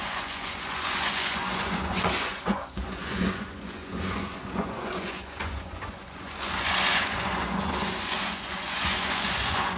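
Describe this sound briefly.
New sponges full of liquid-soap foam being squeezed and kneaded by gloved hands in a basin.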